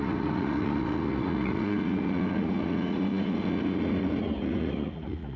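Garden pulling tractor's engine running hard at steady high revs while dragging a stoneboat sled, then throttling back about four and a half seconds in as the pull ends.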